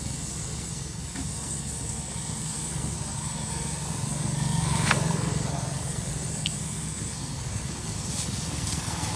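Low, steady engine rumble of a motor vehicle that swells to its loudest about five seconds in and then eases off, with a single sharp click at its peak.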